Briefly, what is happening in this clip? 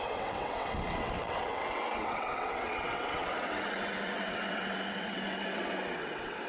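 Radio-controlled model trucks and a wheel loader driving over gravel.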